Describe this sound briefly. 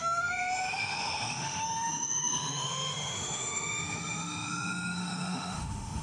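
High-pitched whine of a Renault e.dams first-generation Formula E car's electric motor and gearbox, heard from onboard, with several tones together.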